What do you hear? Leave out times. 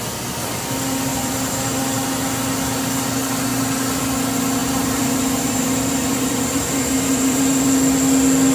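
Busellato Jet C21 CNC router's 11 kW electrospindle running with a steady whine while routing a wood panel, over the machine's constant running noise.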